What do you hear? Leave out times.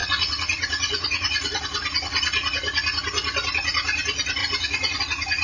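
1974 Condor II motorhome's carbureted gasoline engine idling steadily, running smoothly.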